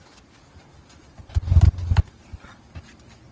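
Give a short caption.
Kitchen handling sounds on a work surface.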